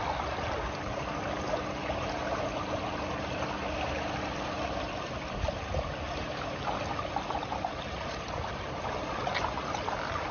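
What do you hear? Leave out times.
Brisbane River in flood: fast brown floodwater rushing and lapping along the edge of a submerged riverside walkway. It makes a steady wash of water noise.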